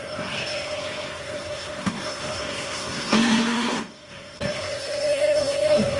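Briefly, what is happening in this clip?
Cordless drill motor whining steadily as it drives long screws into pine planks.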